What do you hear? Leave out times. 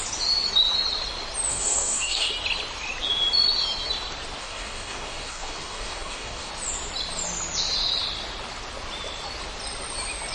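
Birds chirping, with many short calls scattered through, over a steady background hiss.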